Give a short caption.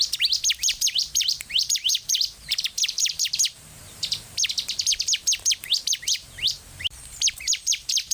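Bar-winged prinia (ciblek) singing vigorously.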